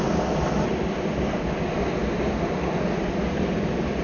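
Steady rushing of water pouring through a concrete lake drain, a constant low noise with no breaks.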